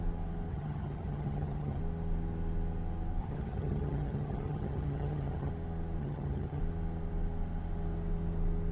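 Single-engine light aircraft's piston engine and propeller droning steadily at constant power, heard from inside the cabin.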